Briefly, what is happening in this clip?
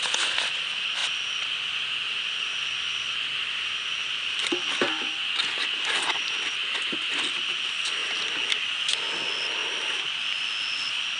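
Insects droning steadily outdoors.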